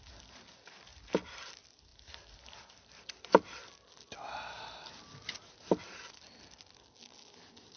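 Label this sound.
knife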